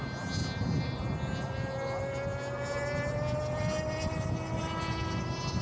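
Engine of a radio-controlled speed plane, a steady high drone whose pitch slowly rises from about one and a half seconds in as the plane passes at high speed, heard over a low, gusty rumble.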